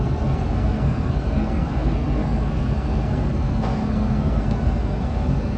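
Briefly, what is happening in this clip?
Steady machinery roar of a rotating-deck bakery bread oven running, heavy in the low end.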